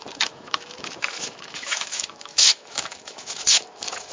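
Tyvek house-wrap tape being pulled off the roll and pressed onto the house wrap: a series of short rips and crinkles, the loudest about two and a half and three and a half seconds in.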